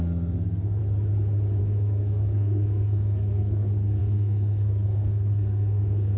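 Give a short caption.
Turboprop airliner's propellers droning, heard from inside the cabin.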